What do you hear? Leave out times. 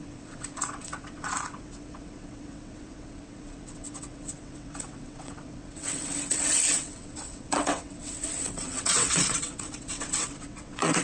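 Hands handling a drone's retail packaging: the box and its insert knocked and slid about.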